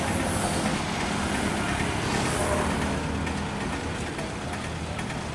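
Passenger train of ICF coaches running away along the track: a steady rumble of wheels on rail under a low hum, easing off slightly in the second half.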